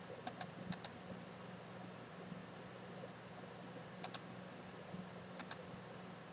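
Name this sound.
computer mouse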